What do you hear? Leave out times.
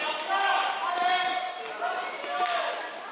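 Rink hockey game sound in an echoing sports hall: voices shouting and calling out while sticks and the hard ball give sharp knocks.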